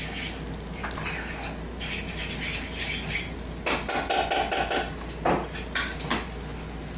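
Glass jar clinking on a wooden floor as a cat paws at it: a quick run of about six ringing clinks about halfway through, then three more, spaced out.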